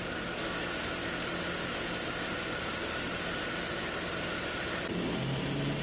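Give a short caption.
Jeep 4.6-litre straight-six stroker engine running on an engine dyno.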